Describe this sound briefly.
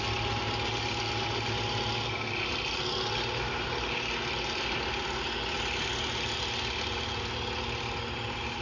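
Diesel locomotive No. 12 of the Huckleberry Railroad running steadily with the train standing at the platform.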